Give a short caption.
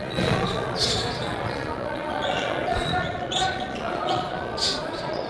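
Basketball game sounds on a hardwood court: a ball bouncing during live play, with voices in the gym.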